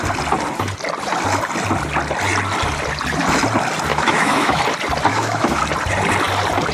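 Kayak paddling: water splashing and trickling off the blades of a double-bladed kayak paddle as they dip in and lift out, stroke after stroke.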